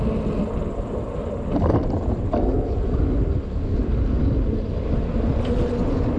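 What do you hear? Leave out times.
A vehicle running at a steady pace: a continuous droning hum with low rumble, slowly wavering in pitch.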